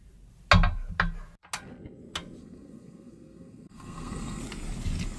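Gas stove burner being lit: the igniter clicks four times, about half a second apart. From about three and a half seconds in, frozen raspberries in a stainless steel pot are stirred with a silicone spatula, a steady low rustle with small knocks.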